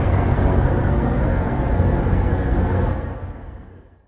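Road traffic: a truck and car passing close by, a steady engine rumble with tyre noise that fades out near the end.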